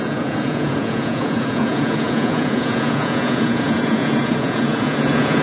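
Brazing torch flame hissing steadily as it heats the AC compressor's copper discharge line to braze shut a refrigerant leak, growing slightly louder.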